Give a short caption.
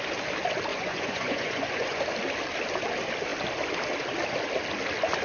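Creek water rushing steadily through a metal gold-panning sluice box set in the stream, an even, unbroken wash.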